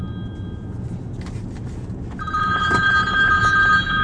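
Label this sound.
phone ringtone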